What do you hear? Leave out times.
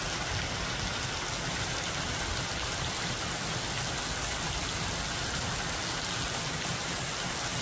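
Steady rain falling on garden foliage, an even hiss without letup.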